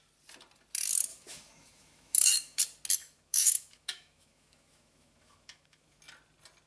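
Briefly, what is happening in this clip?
Socket ratchet wrench clicking in quick bursts as cylinder head bolts are loosened one after another.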